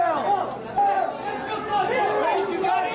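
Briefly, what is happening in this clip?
Indistinct speech: several voices talking over one another in a busy room.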